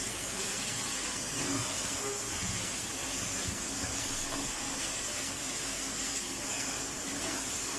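Chicken and tomato masala sizzling softly in a non-stick karahi while a spatula stirs it: a steady hiss with a few faint scrapes.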